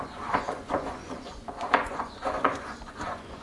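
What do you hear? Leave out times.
Wire whisk clinking and scraping against a glass bowl, stirring ground dal powder with water into a batter, in irregular strokes with a few sharper clinks of metal on glass.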